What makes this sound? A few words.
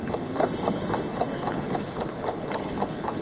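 countdown timer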